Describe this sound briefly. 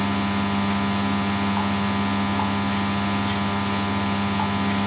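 A steady low electrical hum, with a few faint small ticks at irregular moments.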